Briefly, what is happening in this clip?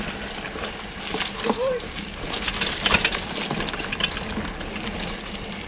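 Mountain bike riding down a dirt forest trail: tyres rolling over packed dirt and leaf litter, with frequent short knocks and rattles from the bike over bumps and wind rumbling on the camera microphone.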